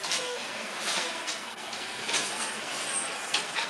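A train running along railway track, with a steady rumble and occasional clanks of wheels and wagons.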